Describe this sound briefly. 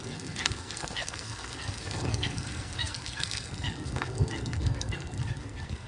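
Power wheelchair driving along a gravel path: a faint steady motor whine that drifts slightly lower, tyres crunching on gravel and a low rumble.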